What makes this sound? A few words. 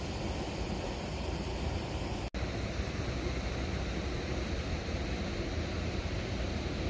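outdoor ambience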